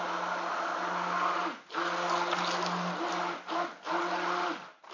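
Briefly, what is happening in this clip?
Handheld stick blender running in a bowl of soap oils, mixing in cocoa powder and brown sugar.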